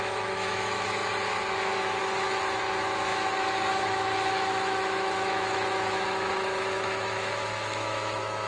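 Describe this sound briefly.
Remote-controlled crop-spraying helicopter flying low over the fields: a steady engine note with rotor hum.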